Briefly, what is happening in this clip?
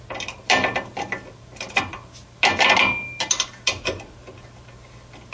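Socket ratchet clicking in two runs of rapid clicks with a pause between.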